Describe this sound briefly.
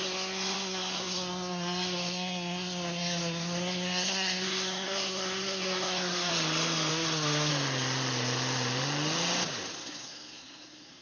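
Turbocharged diesel engine of a Hot Farm class pulling tractor running at full throttle under load.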